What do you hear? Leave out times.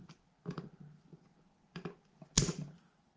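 Screws being tightened down with a screwdriver on a cover of an Edelbrock Performer carburetor: scattered small clicks and taps of metal tools and parts.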